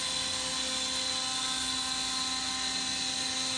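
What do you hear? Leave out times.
Holz-Her Cosmec Conquest 510 CNC router running with its two Becker vacuum pumps.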